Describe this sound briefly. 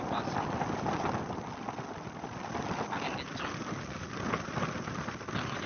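Strong, gusty wind rushing and buffeting the microphone, with wind-driven waves washing on choppy water.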